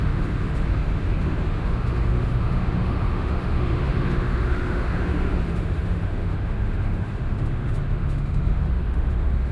Chiang Kai-Shek Memorial Hall Station - soundwalk
The road from the ground, Then go into the MRT station, Sony PCM D50 + Soundman OKM II
Taipei City, Taiwan, 6 September